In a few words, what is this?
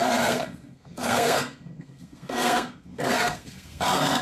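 scraping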